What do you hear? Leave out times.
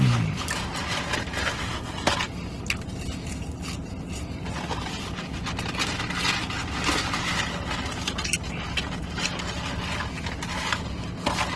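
Rustling and scraping of a cardboard fries carton as fries are pulled out of it and eaten, with chewing, over a low steady hum.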